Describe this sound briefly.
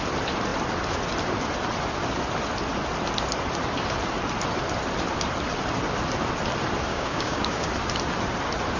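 Steady rain, an even hiss with scattered sharp ticks of single drops.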